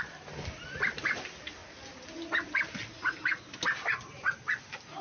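Pet love birds (small parrots) in an aviary giving a string of short, high calls, about a dozen over several seconds.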